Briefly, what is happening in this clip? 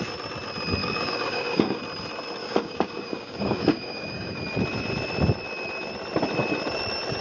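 Bosch corded drill, clamped down as the drive of a homemade conveyor belt, running at speed with a steady high whine as it turns the belt's drive roller.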